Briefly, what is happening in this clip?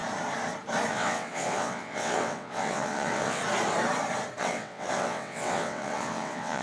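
Handheld gas blowtorch flame hissing as it is played over slices of cheese on grilled beef cubes, melting them, the noise swelling and dipping as the flame moves.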